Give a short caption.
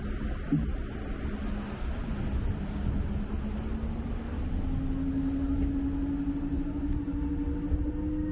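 Open-sided shuttle tram driving along a paved road, its drivetrain running with a steady hum and road noise.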